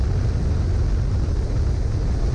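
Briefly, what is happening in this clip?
Steady low rumble of an aircraft in flight, heard from on board, unchanging throughout.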